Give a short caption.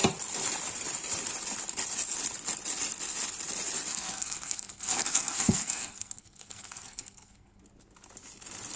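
Clear plastic bag crinkling and rustling around a mini ceiling fan as it is handled and unwrapped, with small knocks of cardboard packaging.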